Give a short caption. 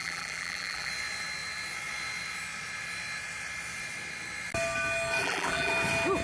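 Narrow-gauge steam locomotive No. 484, a K-36 2-8-2, pulling its train away from a stop.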